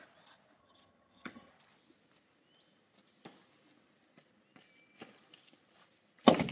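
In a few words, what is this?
bamboo pole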